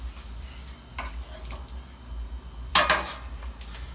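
Kitchen cookware being handled: a couple of light knocks about a second in, then a louder clatter about three seconds in, over a low steady hum.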